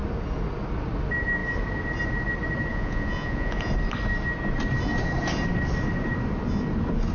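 Glacier Express train running with a steady low rumble. A single high steady tone sounds for about five seconds starting about a second in, and a few sharp clicks come near the middle.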